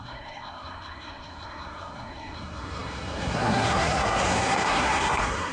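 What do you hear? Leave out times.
Level-crossing warning bell ringing in a fast, steady repeat throughout.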